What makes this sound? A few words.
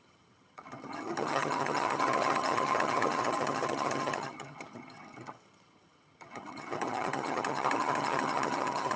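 sewing machine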